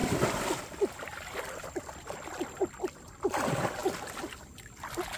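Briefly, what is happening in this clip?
A person wading and lunging through shallow muddy water, arms plunging in.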